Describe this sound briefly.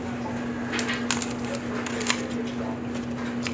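Scissors cutting open the top of a foil trading card pack: a few faint snips and crinkles over a steady low hum.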